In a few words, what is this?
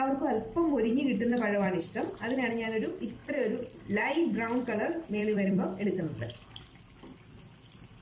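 frying oil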